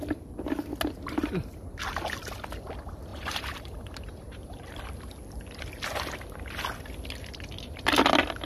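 Hands splashing and sloshing in shallow muddy water while gathering snails, in a string of short separate splashes, with a louder burst of sound a little after seven and a half seconds in.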